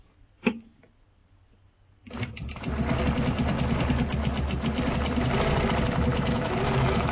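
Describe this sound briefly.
Quilting machine stitching along an acrylic ruler for ruler-work quilting.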